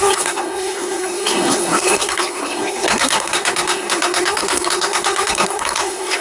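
Narrow chisel being struck in sharp taps as it chops a joint socket into red hardwood: a few scattered knocks at first, then a quick run of about five or six taps a second from about two and a half seconds in, over a steady hum.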